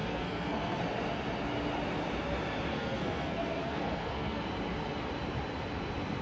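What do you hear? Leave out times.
LA Metro light-rail trains.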